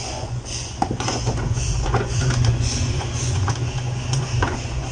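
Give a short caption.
Irregular clicking and light knocking of hard plastic as small red stopper pieces are worked into a Beyblade stadium, over a low rumble of handling.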